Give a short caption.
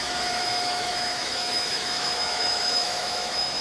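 Tirewell TW-7006 corded 1100 W stick vacuum cleaner running steadily: an even rushing of air with a constant high motor whine.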